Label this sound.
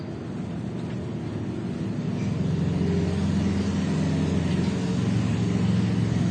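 vehicle engine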